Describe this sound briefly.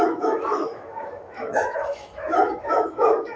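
Dogs in a shelter kennel barking in rapid, irregular, overlapping bursts.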